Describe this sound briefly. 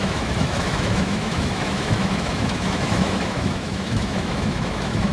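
Heavy rain falling on a car's roof and windshield, heard from inside the cabin.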